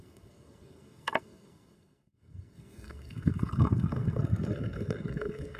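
Water poured into a container, with rapid irregular glugging strokes for about three seconds in the second half. Earlier comes a single brief sharp clink.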